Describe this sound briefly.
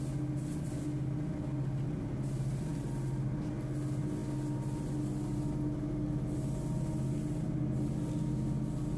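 Automatic carpet washing machine running.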